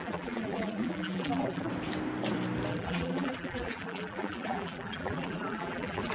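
Footsteps on a pavement, with low murmured voices and a few faint held tones that fade out about halfway through.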